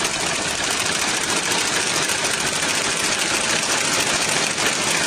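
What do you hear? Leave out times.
Opel's radiator cooling fan running steadily with an even rush of air, over the engine idling.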